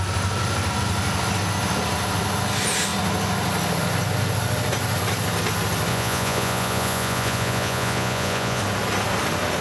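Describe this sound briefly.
Alaska Railroad SD70MAC diesel-electric locomotives leading a passenger train.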